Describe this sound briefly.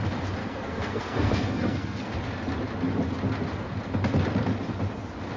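Railway wagon rolling on the rails: a steady low rumble with irregular knocks and rattles.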